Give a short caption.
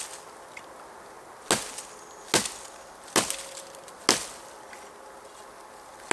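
Hatchet chopping into a fallen dead branch.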